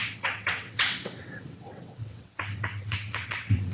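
Chalk writing on a blackboard: a series of short, faint scratches and taps as symbols are written, in two clusters with a pause of about a second in the middle.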